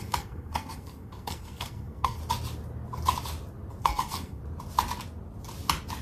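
Spoon scraping and scooping the flesh out of a halved pumpkin: a string of short, irregular scrapes and clicks, about one or two a second.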